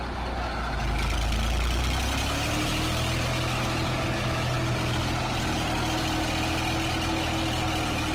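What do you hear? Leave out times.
Tractor diesel engine running hard and close by, a steady heavy drone.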